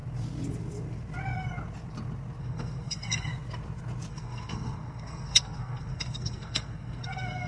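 Nuts being wound by hand onto the studs of a power hammer's cylinder cap, with a few sharp metal clicks, over a steady low hum. A short, high squeak comes every couple of seconds.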